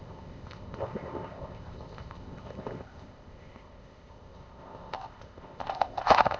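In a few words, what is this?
kayak paddle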